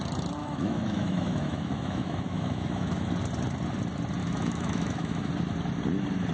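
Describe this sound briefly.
A procession of motorcycles riding past one after another: cruisers, a sidecar outfit and trikes.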